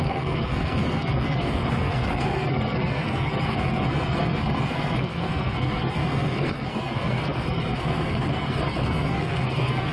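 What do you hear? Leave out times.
Steady wind rush and tyre-on-road hum from a road bicycle riding at about 24 mph, wind buffeting the bike-mounted camera's microphone.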